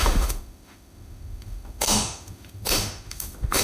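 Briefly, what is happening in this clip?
Hand-kneaded slime mixed with foam beads, squeezed, stretched and poked: a run of irregular wet squelches, pops and crackles.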